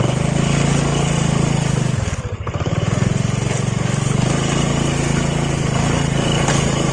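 Small motorcycle engine running under load while riding over a soft, rutted peat-mud track. The engine note eases off briefly about two seconds in and again near the end, then picks up.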